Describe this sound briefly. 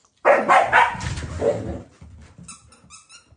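Shiba Inu growling and barking harshly at a Labrador that has taken its dropped treat.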